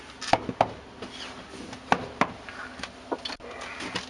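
A series of irregular sharp knocks and clicks from a wooden door being handled as someone steps in through it.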